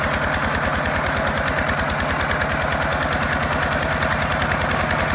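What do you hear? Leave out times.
Single-cylinder diesel engine of a Kubota two-wheel walking tractor running under load while it tows a trailer, with a rapid, even beat.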